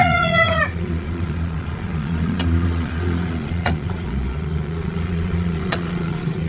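A rooster crowing, its long call trailing off about half a second in. Then a steady low hum with four sharp clicks.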